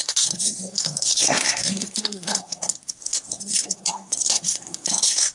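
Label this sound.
card pack wrapper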